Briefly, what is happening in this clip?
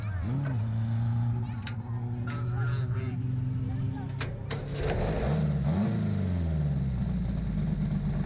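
Four-cylinder Mod 4 race car engine running while the car sits still, its revs rising and falling again and again as the throttle is blipped.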